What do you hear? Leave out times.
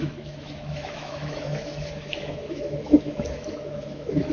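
Water rushing and splashing past a small homemade electric boat under way, over a steady whine from its twin electric motors.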